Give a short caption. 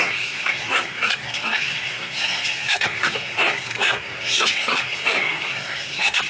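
A pair of red-tailed tropicbirds giving greeting calls at their nest, close up: many short, loud calls at irregular intervals. Behind them runs the steady, dense calling of a sooty tern colony.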